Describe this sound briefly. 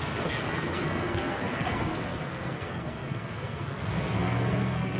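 Steady drone of a motor vehicle engine running.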